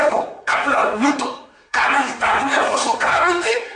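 Speech only: a man preaching in loud, forceful phrases with short pauses between them.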